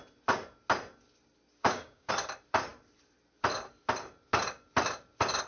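A wooden soap loaf mould full of freshly poured soap batter is knocked down hard on a countertop again and again to bring up trapped air bubbles. The knocks are sharp and come in quick runs of three or four, about two a second.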